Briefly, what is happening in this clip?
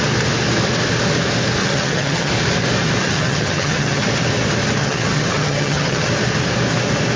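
Model freight train running by on its layout.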